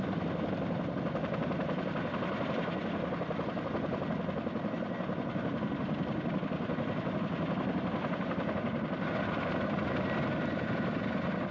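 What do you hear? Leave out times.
Boeing CH-47D Chinook tandem-rotor helicopter taxiing.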